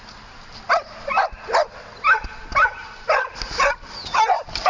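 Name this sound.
dog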